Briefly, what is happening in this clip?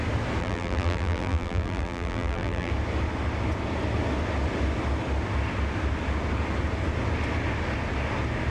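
Diesel freight locomotives running, a low throbbing engine rumble.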